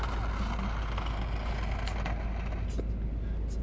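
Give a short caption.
Low steady hum of a car's idling engine, heard from inside the car, with a few faint clicks.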